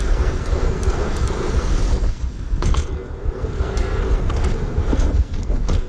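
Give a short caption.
Riding noise from a BMX bike on city pavement: a heavy, gusty rumble of wind and tyres on the microphone, with scattered sharp clicks and rattles from the bike over bumps.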